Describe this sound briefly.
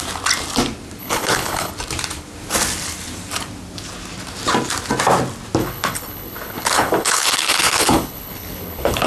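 Plastic cling film being pulled from its roll, stretched and pressed over a glass dish, crinkling and crackling in irregular bursts.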